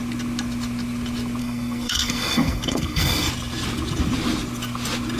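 Sprue cutters snipping white plastic model-kit parts off the sprue: one sharp snip about one and a half seconds in, then a few lighter clicks and a short rustle of the plastic parts tree in the hand.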